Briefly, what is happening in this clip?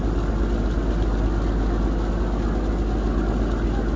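A riverboat's engine running with a steady low drone.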